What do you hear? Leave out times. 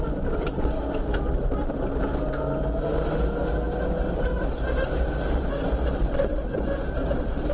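Rally car heard from inside the cabin, its engine running hard under a loud, steady rumble from the dirt road; the engine note rises a few times as the car accelerates.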